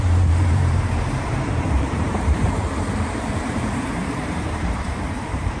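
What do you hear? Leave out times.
Wind buffeting the microphone.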